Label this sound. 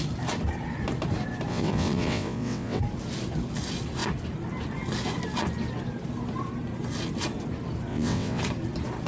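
handling noise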